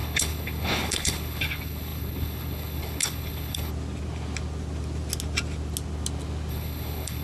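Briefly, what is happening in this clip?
About a dozen sharp, irregular clicks and taps of a small screwdriver and fingers working a brake pad wear sensor wire into its plastic retaining clip on a rear brake caliper.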